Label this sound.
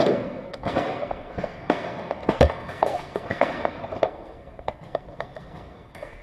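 airsoft gun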